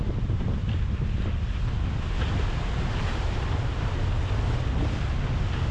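Wind buffeting the microphone over the steady rush of sea water at the bow of a sailing brigantine under way.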